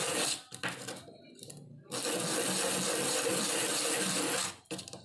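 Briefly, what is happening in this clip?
Hand sanding: a small piece of angsana (sono kembang) wood rubbed back and forth on a sheet of sandpaper to round off its sharp edges, a steady scraping hiss.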